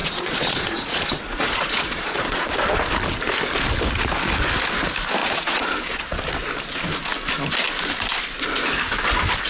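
Irregular rustling, scraping and small knocks of gloved hands, rope and palm fronds close to a helmet-mounted camera, as a climber works a rope around the top of a palm trunk.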